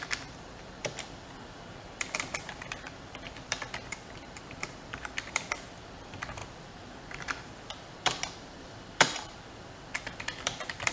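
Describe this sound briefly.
Typing on a computer keyboard.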